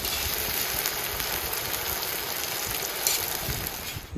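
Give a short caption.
Sliced tomatoes sizzling as they go into a hot metal pan.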